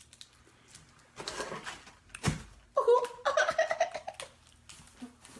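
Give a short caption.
Light clicking and crinkling of candy packaging being handled.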